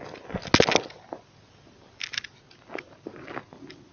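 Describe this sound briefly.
Vinyl beach ball being handled and squeezed as it deflates, its plastic crinkling and crunching in several irregular bursts.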